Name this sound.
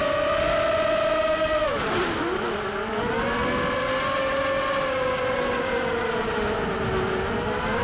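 quadcopter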